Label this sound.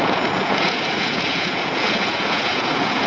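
wind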